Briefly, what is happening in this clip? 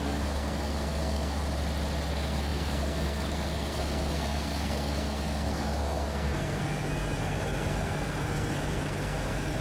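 Piston engine and propeller of a single-engine light aircraft droning steadily, heard inside the cabin.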